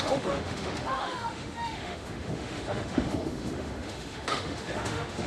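Candlepin bowling alley din: a steady rumble of small balls rolling down wooden lanes, with sharp clatters of pins being struck, the clearest about four and a half seconds in.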